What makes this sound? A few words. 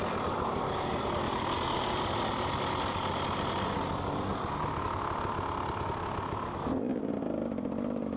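motorcycle engine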